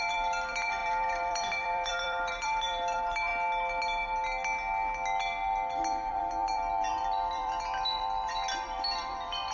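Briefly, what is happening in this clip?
Relaxing background soundtrack of chimes ringing continuously, many overlapping sustained tones that swell and ease in a slow cycle.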